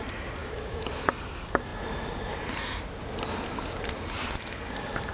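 Scraping and handling noise as coins are worked out of a buried silver case with a knife, with two sharp clicks about half a second apart a little over a second in.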